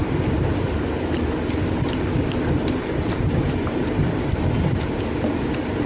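Steady low background hum, with faint scattered clicks and taps as fingers tear pieces off a fried egg on a stainless steel plate.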